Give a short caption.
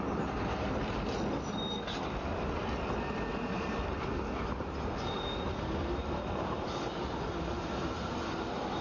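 Trams running on street track: a steady rumble of steel wheels on rail.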